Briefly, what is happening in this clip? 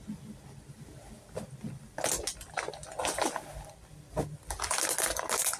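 Plastic packaging crinkling and rustling as it is handled, in two bouts.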